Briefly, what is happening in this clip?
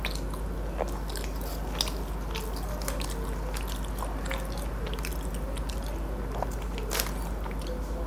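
Close-miked chewing and biting of cereal-coated fried chicken, with many small scattered crunches and clicks over a steady low hum.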